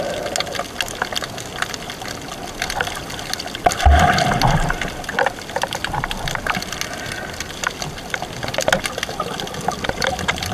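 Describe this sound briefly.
Underwater sound picked up by an action camera during a spearfishing dive: a muffled water background with scattered sharp clicks.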